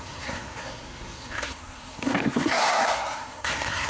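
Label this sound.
water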